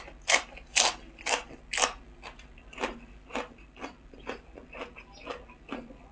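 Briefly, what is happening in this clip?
Close-up eating sounds.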